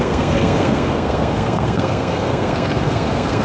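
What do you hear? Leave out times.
Metal spoon clinking and scraping against a cooking pot as food is stirred.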